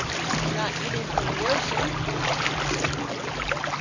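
Kayak paddling: water sloshing and gurgling around the paddle blades and hull with small splashes and drips, over a steady low hum.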